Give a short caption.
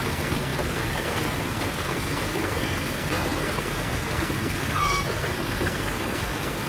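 Steady hiss of running water.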